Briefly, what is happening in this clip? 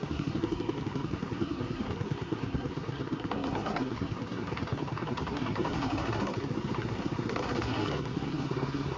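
Dongfeng S1135M single-cylinder diesel engine running steadily with a rapid, even chug. Its speed shifts a few times, and a few sharp knocks stand out, while it is being checked for a strange noise.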